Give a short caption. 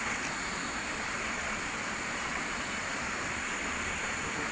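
Steady forest ambience: a constant high-pitched insect drone over an even hiss, with a few faint clicks.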